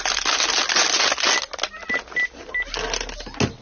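Four short, high beeps in quick succession about two seconds in: a phone line's tones as the call is disconnected. A single click near the end.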